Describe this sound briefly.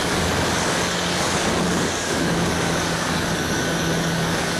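Super Cub model aircraft's motor and propeller running steadily, heard from a camera mounted on the airframe, with air rushing past. The throttle is eased back briefly a few times.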